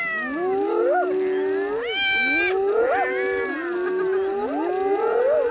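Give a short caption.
Spotted hyenas calling over one another: many overlapping whoops that rise and fall in pitch, a few sweeping much higher, without a break. The clan is massed around lions feeding on a kill.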